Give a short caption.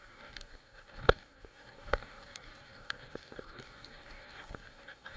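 Downhill mountain bike ridden fast over a rough dirt trail, heard through a handlebar-mounted action camera: constant rattling and clatter of the bike over bumps.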